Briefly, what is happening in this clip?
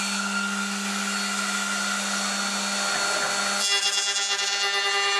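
CNC router spindle motor running with a steady pitched whine while the machine is set up for datuming against a wooden workpiece.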